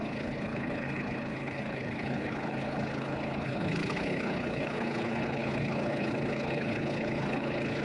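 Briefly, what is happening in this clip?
Harbor Freight Predator 8750 inverter generator running steadily.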